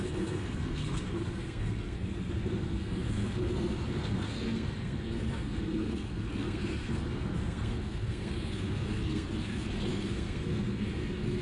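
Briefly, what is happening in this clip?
Open-top hopper cars of a CSX freight train rolling past: a steady rumble of steel wheels on rail.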